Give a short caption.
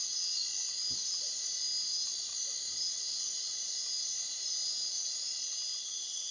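Dense night chorus of tropical insects such as crickets and katydids: many shrill, steady trills layered together.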